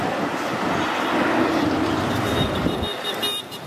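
Street traffic noise from auto-rickshaws and cars running, with a horn sounding several short toots near the end.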